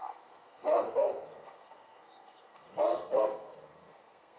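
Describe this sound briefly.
Great Pyrenees barking at a black bear it has chased up a tree.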